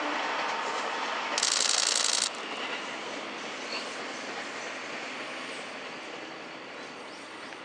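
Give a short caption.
JR Kyushu 787 series electric train passing close by, its wheels clicking rapidly over the rail joints. After a cut it gives way to a quieter, steady rumble of a 787 series train running in the distance.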